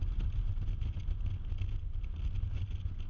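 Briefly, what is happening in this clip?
Harley-Davidson V-twin running steadily at cruising speed under a heavy low rumble of wind on a microphone mounted on the moving motorcycle.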